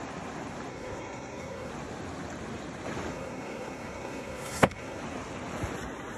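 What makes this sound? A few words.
firework cake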